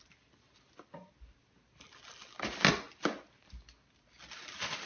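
Clear plastic packaging crinkling as a toy is pulled out of its bag, in two spells, the first louder, after a few light taps about a second in.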